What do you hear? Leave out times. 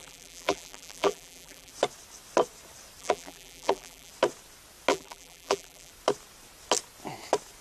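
Hatchet chopping along the flat face of a split log half, hewing it roughly smooth.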